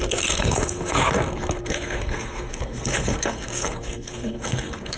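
Handling noise: rustling and small clicks of a fabric wristlet, its strap and metal clip being turned over by hand, loudest about a second in.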